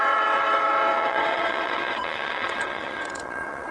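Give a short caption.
Nathan Airchime P3 three-chime horn on a CN SD40-2W diesel locomotive blowing for a grade crossing.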